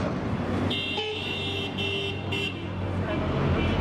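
Vehicle horn honking about a second in: one long blast followed by two short ones, over the steady low rumble of street traffic.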